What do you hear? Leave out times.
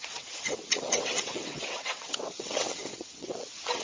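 Cross-country skis sliding over snow.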